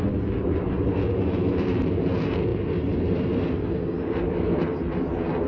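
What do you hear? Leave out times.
Dassault Rafale fighter's twin Snecma M88 jet engines heard from the ground during its display: a loud, steady, deep jet noise that neither fades nor breaks.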